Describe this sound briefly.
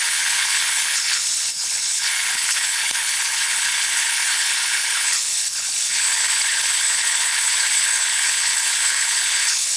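Table saw running through a batch of half-lap cheek cuts, heard as a steady hiss with a faint high whine.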